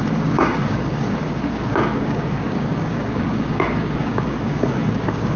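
Kitchen knife cutting through a cheese-topped potato and vegetable bake. Its blade clicks sharply against the glass baking dish three times, then twice more faintly, over a steady low hum.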